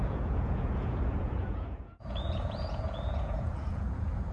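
Outdoor ambience: a steady low rumble with a few short bird chirps. The sound drops out briefly about one and a half seconds in, followed by a short steady hum under the chirps.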